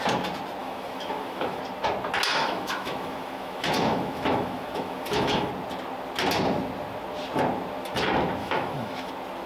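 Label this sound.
car hood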